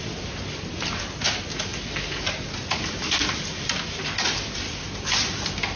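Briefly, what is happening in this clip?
Sharp, irregular clicks of carrom strikers and coins hitting each other and the board, over the steady low hum of a tournament hall.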